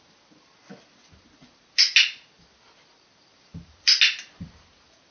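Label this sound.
click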